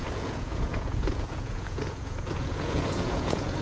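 Wind buffeting the microphone of a camera on a moving dirt bike, over a steady low rumble, with a few short clicks and knocks scattered through.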